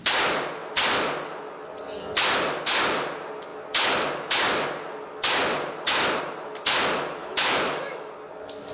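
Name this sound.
pistol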